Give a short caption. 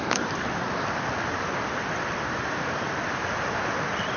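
Steady rushing of a fast-flowing river, with a few short high bird chirps now and then.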